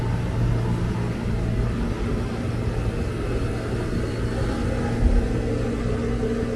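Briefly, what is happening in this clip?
Steady low rumble of a vehicle engine running.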